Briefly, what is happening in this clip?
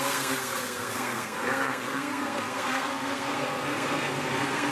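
A pack of winged outlaw karts racing on a dirt oval, several small engines running hard at once in a steady, dense drone.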